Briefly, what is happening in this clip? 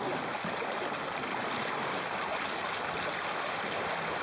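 Water rushing and splashing past a Hobie sailboat's hull under way, with wind buffeting the microphone.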